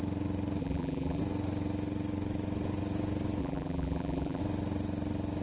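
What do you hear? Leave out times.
Honda Rebel 500's parallel-twin engine through a TBR slip-on exhaust, running at a steady cruise on the road.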